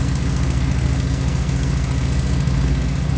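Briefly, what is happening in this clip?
Harley-Davidson V-twin engine idling steadily in neutral just after starting, breathing through a newly fitted Vance & Hines VO2 air cleaner.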